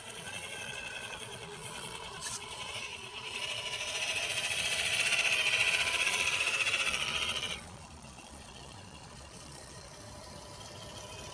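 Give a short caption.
Traxxas TRX-4 RC crawler driving over paver stones, its electric motor and gears whining, with a wavering pitch as the throttle changes.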